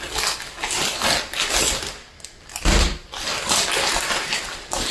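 Plastic zip-top packaging pouches crinkling and rustling as they are handled and laid on a table, with one thump about three seconds in as a pouch is set down.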